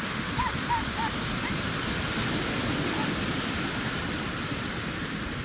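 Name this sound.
dog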